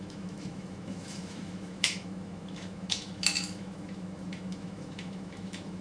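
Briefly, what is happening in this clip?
Scattered clicks and knocks of hands working on small lead-acid UPS batteries: tab connectors being pulled off the terminals, plastic cases separated and set down. A steady low hum runs underneath.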